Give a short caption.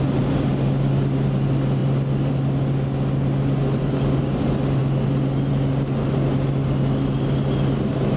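Helicopter in cruising flight heard from inside the cabin: a loud, steady rotor and engine drone with a strong low hum that does not change.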